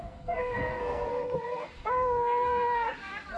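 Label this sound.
beagle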